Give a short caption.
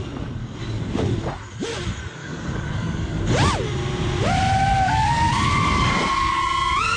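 FPV quadcopter's brushless motors whining as heard from the onboard camera, the pitch climbing and falling in steps with the throttle.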